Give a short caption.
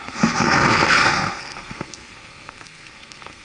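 Teething Yorkshire terrier puppy gnawing a chew bone: scattered clicks and scrapes of teeth on the bone.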